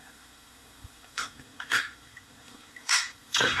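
About four short, sharp clicks, the loudest about three seconds in: the metal lid of a Zippo-lighter-style e-liquid bottle case being flipped and pushed shut.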